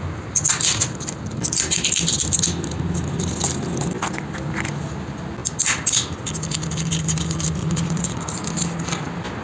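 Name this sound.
welding; walnuts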